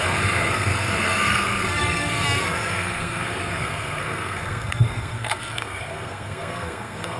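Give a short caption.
Ski-Doo 800 E-TEC two-stroke snowmobile engine coming off speed.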